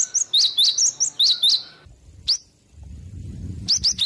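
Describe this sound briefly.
Cinereous tit (gelatik batu) singing loudly.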